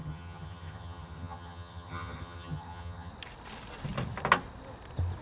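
Laying hens clucking softly now and then, with faint rustling and a few sharp clicks about three to four seconds in.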